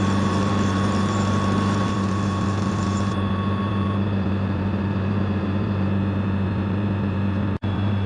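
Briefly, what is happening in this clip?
Steady machine hum from a Radiometer ABL80 FLEX blood gas analyzer pumping solution through a newly installed sensor cassette during sensor initialization.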